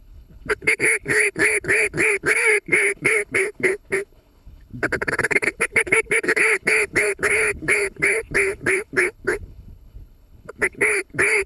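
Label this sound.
duck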